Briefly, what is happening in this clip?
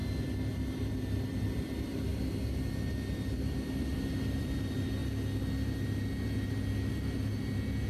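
The left-side rear-mounted Pratt & Whitney JT8D turbofan of a McDonnell Douglas MD-88, heard from inside the rear cabin, running steadily at taxi power. It makes a low, even rumble with a faint high whine over it. Only the left engine is running, for a single-engine taxi.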